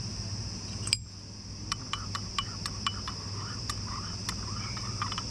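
Rainforest insects droning steadily at a high pitch, over a low steady hum. A run of light, sharp clicks about halfway through.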